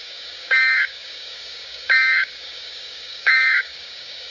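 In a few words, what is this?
weather radio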